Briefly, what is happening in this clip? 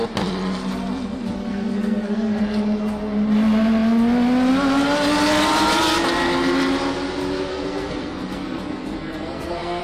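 Race car engines accelerating out of a corner, each note climbing in pitch through the gears, in several passes one after another.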